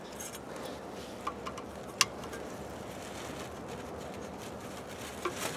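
Small clicks and scrapes of a screwdriver working on a water pump's pressure switch, the sharpest click about two seconds in, over a faint steady hiss of light wind.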